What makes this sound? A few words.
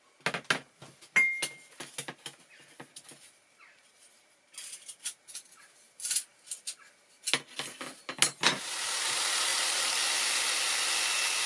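bench grinder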